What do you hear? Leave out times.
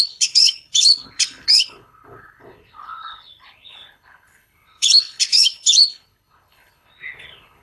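Crimson sunbird calling.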